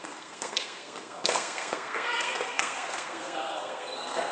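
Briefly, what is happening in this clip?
Badminton rally: a few sharp racket-on-shuttlecock hits.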